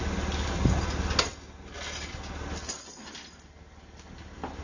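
Clanks and clinks of metal on metal as a manual pallet jack is worked at the edge of the container floor, over a forklift's steel forks. A steady low engine hum runs under the first second or so, and there are two sharper strikes, about one and a half seconds apart.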